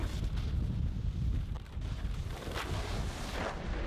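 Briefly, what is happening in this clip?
Wind buffeting the microphone of a camera moving down a ski run, a heavy low rumble over the scrape of snowboards sliding on packed snow.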